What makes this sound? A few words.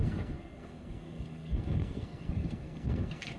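wind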